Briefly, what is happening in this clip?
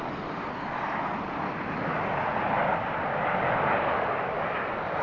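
Jet noise from Aermacchi MB-339 jet trainers and their single turbojets flying a display.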